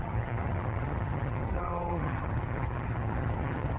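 Cars passing on the street: a steady rush of road traffic noise. A short falling voice sound is heard about halfway through.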